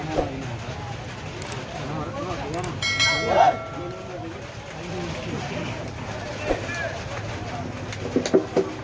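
Indistinct voices of players and spectators talking and calling out around a muddy football pitch, with one loud, drawn-out call about three seconds in and a few sharp knocks near the end.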